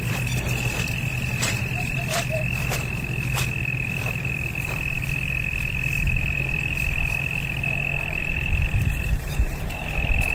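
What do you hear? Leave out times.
A steady, unbroken high-pitched chorus of calling frogs or insects.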